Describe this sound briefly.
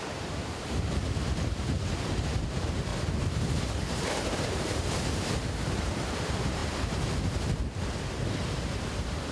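Sea waves washing on the shore.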